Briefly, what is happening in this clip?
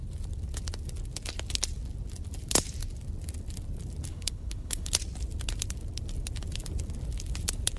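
Wood fire crackling in a fireplace: irregular pops and snaps over a low rumble.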